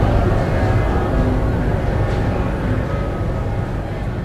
Cannaregio, Venise, Italie - Church bells in Venice
Church Bells in Venice, Zoom H6